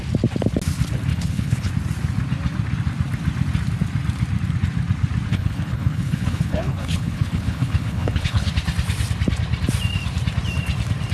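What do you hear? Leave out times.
Pepper stems snapping and leaves rustling as chilli peppers are picked by hand.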